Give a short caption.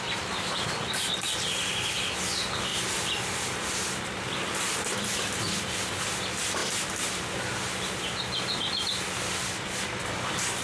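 A damp cloth rubbing and wiping across a sanded wooden tabletop, lifting the sanding dust with soapy water. Birds chirp briefly in the background a few times.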